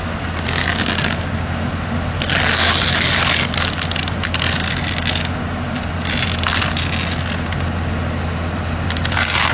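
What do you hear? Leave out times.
Komatsu hydraulic excavator's diesel engine running steadily, with several bursts of loose rock scraping and pouring as the bucket scoops and spills its load.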